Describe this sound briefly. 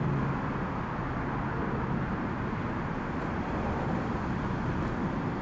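Steady distant rushing jet-engine noise from a rear-engined regional jet on its landing.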